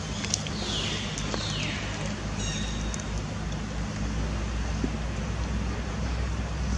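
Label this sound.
monkey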